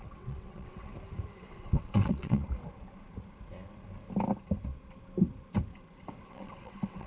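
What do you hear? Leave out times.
Irregular knocks and thuds, about seven of them spread unevenly, over a steady background rush.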